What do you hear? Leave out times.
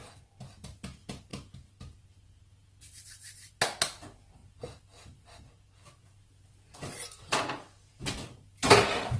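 Hands patting and tucking a loaf of bread dough into a ceramic baking dish on a wooden chopping board: a run of quick soft taps.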